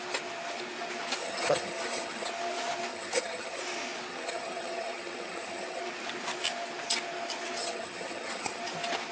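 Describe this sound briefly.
Hand-stitching leather: faint rustles and scattered sharp clicks as a needle and thread are worked through the hide.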